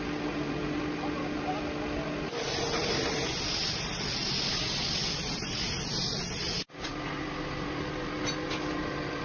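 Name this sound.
spray gun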